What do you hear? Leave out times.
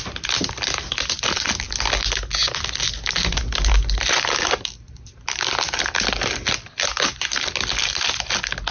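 Plastic trading-card pack wrappers (Panini Mosaic NBA packs) crinkling and tearing as they are ripped open by hand. The crinkling comes in long bursts with short pauses between.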